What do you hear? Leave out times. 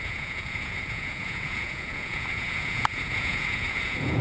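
Wind rush and tyre noise from a car driving fast on a dirt road, picked up by a camera held outside the open window.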